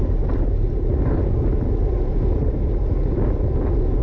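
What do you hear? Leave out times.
Steady wind rush and low rumble on a road cyclist's GoPro microphone while riding, with a few faint clicks scattered through it.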